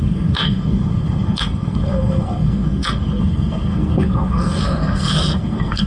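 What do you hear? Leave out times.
Close-up chewing and lip-smacking of chicken biryani.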